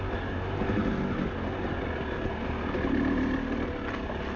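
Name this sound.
dirt bike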